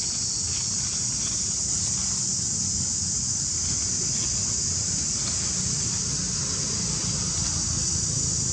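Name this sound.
insects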